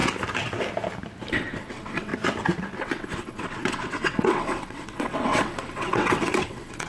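Thin cardboard trading-card box being opened by hand: flaps flexing and scraping, with scattered light clicks and rustles of card and foil packs. A sharper tap comes about four and a half seconds in, and another about seven seconds in.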